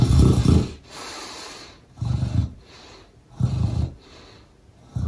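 Beagle snoring: four rough snores about a second and a half apart, the first the longest and loudest, with softer breaths between.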